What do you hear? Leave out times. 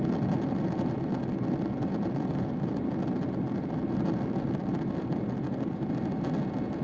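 Steady drone of a Boeing 767-300ER's jet engines and rushing airflow, heard from inside the passenger cabin as the airliner climbs after takeoff.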